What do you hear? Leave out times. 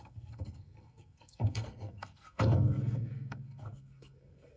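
A few light handling knocks.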